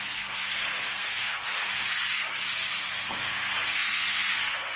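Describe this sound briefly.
Cloth wiping chalk off a blackboard: a soft rubbing hiss that swells and fades with each stroke.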